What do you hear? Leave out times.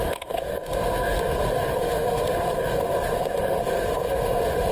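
Steady wind and tyre-on-asphalt road noise picked up by a GoPro riding on a bicycle.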